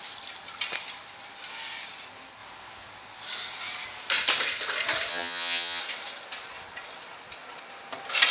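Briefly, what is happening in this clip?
Railway level crossing activating: a metallic warning bell rings while the red-and-white barrier arms lower.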